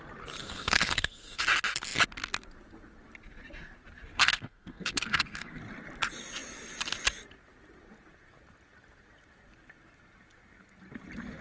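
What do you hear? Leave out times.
Scuba regulator breathing underwater: the hiss of an inhalation.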